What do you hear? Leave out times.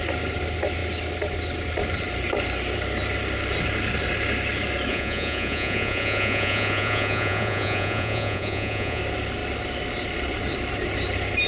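Distant Fiat DT640 tractor's diesel engine running as it pulls a plough, a faint low drone that shifts in level several times. Birds chirp over it.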